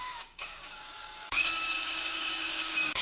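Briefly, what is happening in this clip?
Cordless drill boring a ring of holes through a wooden board to cut out an opening for a power outlet.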